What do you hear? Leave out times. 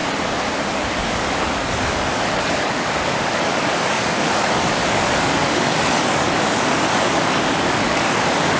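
Creek in flood after a major rainstorm, turbulent muddy water rushing loudly through rapids.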